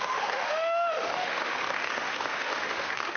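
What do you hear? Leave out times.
Audience applauding loudly.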